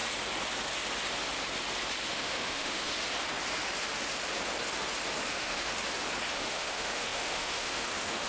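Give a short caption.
Steady rushing hiss of sea water churned by a ship's bow cutting through the water, with no break or change.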